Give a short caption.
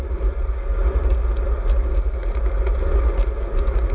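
Strong wind buffeting the microphone of a handlebar-mounted GoPro on a moving road bike, a loud, steady low rumble.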